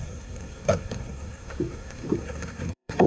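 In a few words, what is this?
boat hull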